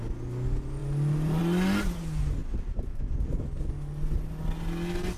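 Turbocharged Honda B18C5 1.8-litre four-cylinder VTEC engine in an Acura Integra Type R accelerating hard, heard from inside the cabin. Its pitch climbs, then drops sharply with a brief rush of hiss a little over one and a half seconds in. After a short gap it pulls and climbs again, and another rush of hiss comes near the end.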